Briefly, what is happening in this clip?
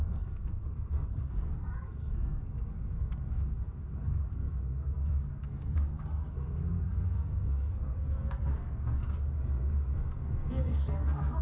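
KTM-19 tram running along the line, heard from inside the car: a steady low rumble of motors and wheels on the rails, with scattered clicks and knocks.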